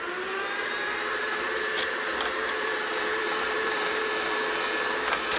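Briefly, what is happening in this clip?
Electric hand mixer running, its beaters whisking eggs in a stainless steel pot.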